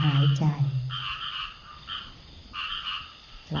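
Frogs calling: groups of short, rapidly repeated croaks, clearest in the pause between a woman's spoken words.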